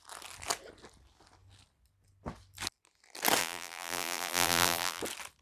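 Folded suit fabric and its plastic packaging rustling and crinkling as the pieces are handled and swapped, with a few sharp clicks in the first half. The rustling grows louder and steadier for the last two seconds.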